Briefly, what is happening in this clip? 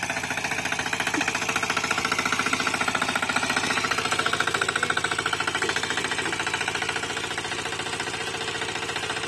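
Single-cylinder diesel engine of a two-wheel hand tractor running steadily with a rhythmic knocking chug while the machine is walked along.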